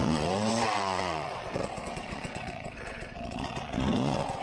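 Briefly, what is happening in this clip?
Two-stroke enduro dirt bike engines, the KTM 300 TPI among them, revving in repeated short bursts, each rev rising and falling in pitch, on a steep, slow trail climb.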